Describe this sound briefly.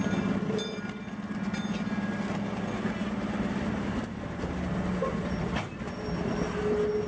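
Small 1943 Plymouth switcher locomotive's engine running steadily as it moves slowly along the track.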